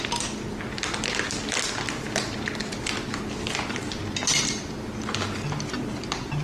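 Bag of brown sugar rustling and crinkling as sugar is scooped out with plastic measuring spoons, in a run of short rustles and clicks.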